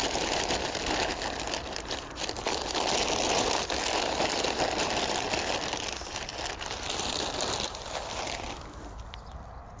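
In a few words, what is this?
plastic bag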